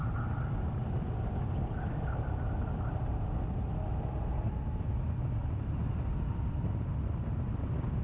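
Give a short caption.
Two-seater go-kart driving at speed on a track: a loud, steady low rumble under a motor whine that rises and falls again and again with speed.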